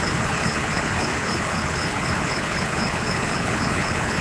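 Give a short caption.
Steady low rumble of idling emergency-vehicle engines.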